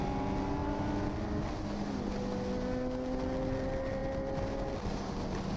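Kawasaki Ninja 1000SX inline-four engine pulling at highway speed under wind rush. Its note climbs slowly, changes about two seconds in, then holds steady.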